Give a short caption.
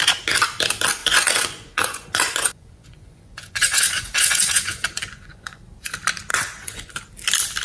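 Close-up handling sounds.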